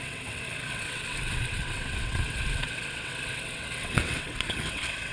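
Tow vehicle's engine running with a steady low rumble, heard from inside its cab, with one sharp click about four seconds in.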